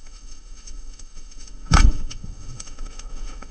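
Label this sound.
speargun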